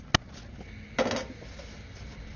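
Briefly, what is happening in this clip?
Scattered knocks and scrapes of wooden and metal beehive covers being lifted off and set down, about six separate strokes.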